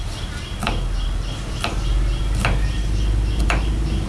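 Kitchen knife cutting through a carrot onto a wooden chopping board: four sharp knocks about a second apart.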